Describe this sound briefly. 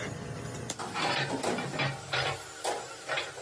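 Hammer blows on steel in a metalworking shop. First comes a quick run of light strikes.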